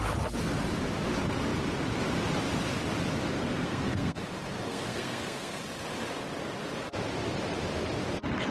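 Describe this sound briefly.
Sea surf breaking and washing over rocks, a steady rushing noise, with wind on the microphone.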